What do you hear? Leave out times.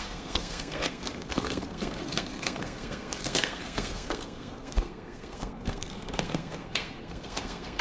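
Cardboard box sealed with clear plastic packing tape being torn open by hand: irregular crackling, ripping and rustling of tape and cardboard, with frequent short knocks and clicks from handling the box.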